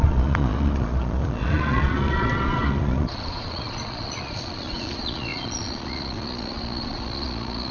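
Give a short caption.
Cattle mooing.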